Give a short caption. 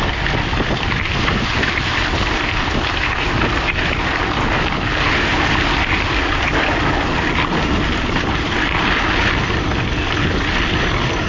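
Steady wind rush over an action camera's microphone and tyre rumble from a bicycle ridden at race speed.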